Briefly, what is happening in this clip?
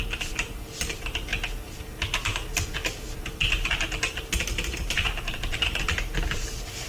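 Typing on a computer keyboard: a steady run of quick key clicks, some in rapid bursts.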